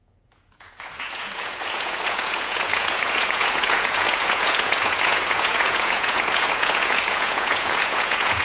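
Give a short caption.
Concert audience applauding.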